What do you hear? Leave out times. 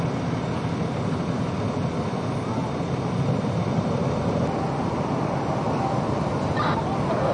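Steady freeway traffic noise: a continuous rumble of passing vehicles.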